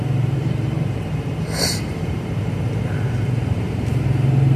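Inside the cab of a 2021 Ford F-150 with the 5.0-litre V8 cruising on the highway: a steady low engine drone mixed with road noise, growing slightly louder towards the end. A brief hiss sounds about two seconds in.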